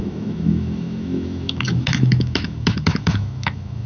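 Computer keyboard keys tapped: a run of about eight quick keystrokes in the second half.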